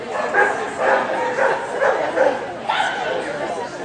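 A dog barking repeatedly, about five short barks roughly half a second apart, followed by more vocalising about three seconds in.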